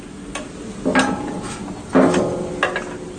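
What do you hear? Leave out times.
Scattered light knocks, clicks and scrapes as a plywood jig and fence are shifted and set on a bandsaw's metal table.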